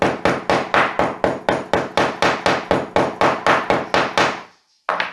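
Chasing hammer's wide flat head tapping packed red casting clay in a metal casting flask, a quick steady rhythm of about five blows a second with a slight ring, compacting the clay around the ring pattern. The tapping stops about four and a half seconds in, followed by a brief scrape.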